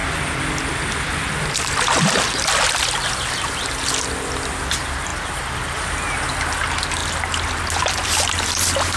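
Landing net splashing and trickling in pond water as it is pushed through and drawn along the surface, with one louder splash about two and a half seconds in and a few small clicks near the end.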